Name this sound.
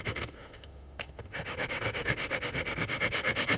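hand saw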